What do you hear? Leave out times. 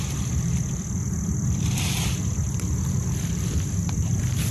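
Steady high-pitched chorus of crickets over a low steady rumble, with a few faint rustles and crunches in dry leaves.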